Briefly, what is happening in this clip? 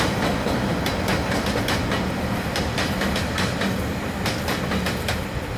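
Freight wagons of a steam-hauled coal train rolling over a bridge, their wheels clicking irregularly over the rail joints and fading as the train draws away.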